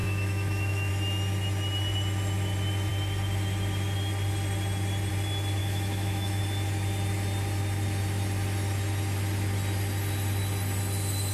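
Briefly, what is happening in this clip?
Handley Page Victor's auxiliary power unit starting up, heard inside the cockpit.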